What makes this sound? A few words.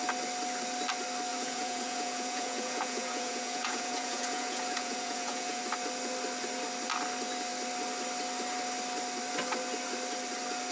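plastic parts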